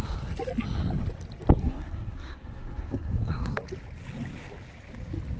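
Wind buffeting the microphone in a low, steady rumble, with small waves lapping at the lake shore. A few faint clicks and one sharp knock about one and a half seconds in.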